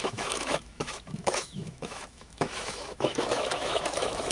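Hands mixing a wet tandoori masala paste of ground spices, curd and mustard oil, making irregular soft squishes, scrapes and small clicks.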